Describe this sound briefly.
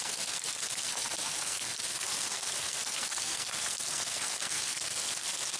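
Many thin streams and drops of water falling from a wet, mossy rock face and splashing below: a steady hiss of trickling water, full of small drip ticks.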